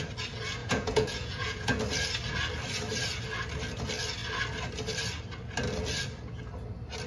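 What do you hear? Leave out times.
A long-handled metal spoon stirring a large stainless steel stockpot of soy milk as it comes to the boil, scraping along the pot with frequent light metal-on-metal clinks.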